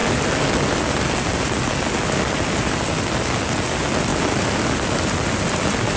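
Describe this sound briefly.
Heavy typhoon rain pouring down steadily.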